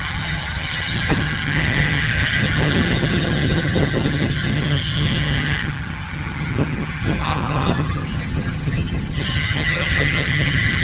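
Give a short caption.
Wind rumbling on a bike-mounted camera's microphone while cycling, with road traffic mixed in.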